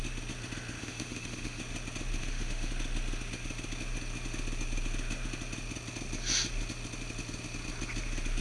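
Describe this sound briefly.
Snowmobile engine idling steadily.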